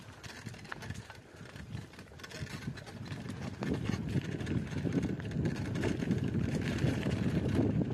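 Mountain bike rolling along a dirt trail: a rough, low rumble of wind buffeting the microphone and tyres on the dirt, getting louder about three and a half seconds in as the bike picks up speed.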